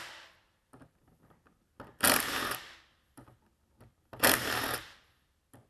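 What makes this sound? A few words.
impact wrench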